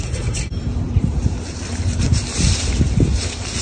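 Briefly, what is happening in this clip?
Wisteria vine and leaves rustling as they are worked loose by hand from a chain-link fence, with small irregular clicks and rattles from the wire mesh.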